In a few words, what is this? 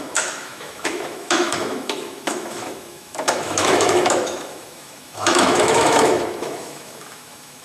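sewing machine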